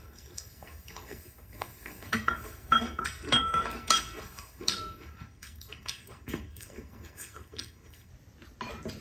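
Metal chopsticks and spoons clinking and scraping against ceramic bowls during a meal. There are scattered light clicks, and a cluster of louder, ringing clinks about two and a half to four and a half seconds in.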